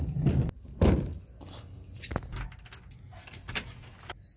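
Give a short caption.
Keys jangling and a key clicking in a front-door deadbolt as it is unlocked.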